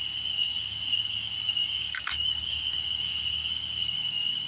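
A single sharp click about two seconds in as a red alligator clip is snapped onto a sealed 12-volt battery's terminal, over a steady high-pitched insect drone.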